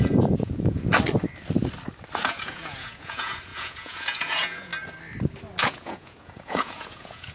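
A long-handled hoe chopping into sandy soil and scraping through it to dig out a burrow, with several sharp blade strikes between rough scraping and rustling of sand and twigs.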